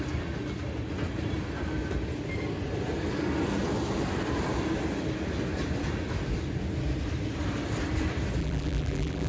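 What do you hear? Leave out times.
CSX freight train's cars, mostly tank cars, rolling past close by: a steady rumble with wheels clacking over the rail joints and a faint thin squeal at times.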